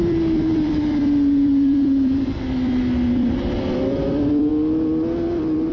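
2016 Kawasaki ZX-10R race bike's inline-four engine heard from onboard over wind rush. The engine note drops steadily as the bike slows into a corner, with a brief dip in level near the middle, then climbs again as it drives out of the corner under throttle.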